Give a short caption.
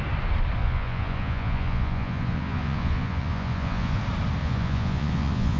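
Jet engines of a Boeing 777 freighter landing and rolling out on the runway.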